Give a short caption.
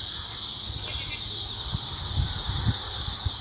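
A steady, unbroken high-pitched insect chorus.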